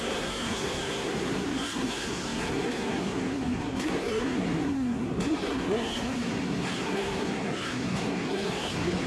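An engine revved up and down over and over, its pitch rising and falling about once a second.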